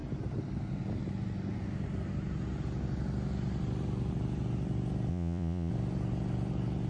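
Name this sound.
engine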